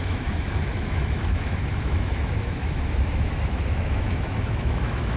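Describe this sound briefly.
Steady road noise of a car driving on a wet road: tyre hiss over a low rumble.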